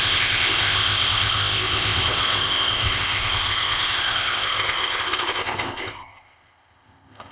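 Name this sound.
power saw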